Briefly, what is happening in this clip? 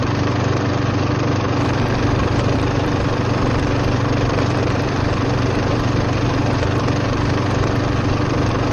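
A steady, dense drone with a strong low hum.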